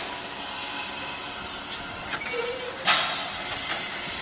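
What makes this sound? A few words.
steam locomotive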